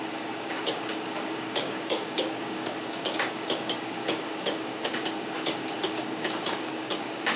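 A pen-style stylus tapping and clicking against the writing surface as short dashes and arrows are drawn: light, sharp clicks at uneven spacing, about two or three a second, over a faint steady hum.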